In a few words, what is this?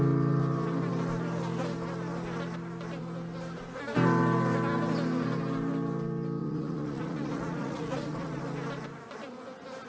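fly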